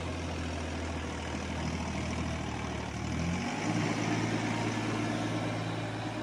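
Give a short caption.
Sonalika DI-740 III tractor's three-cylinder diesel engine running under heavy load as it pulls a loaded trolley through loose sand.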